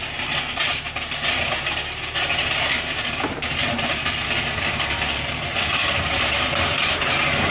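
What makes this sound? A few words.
forklift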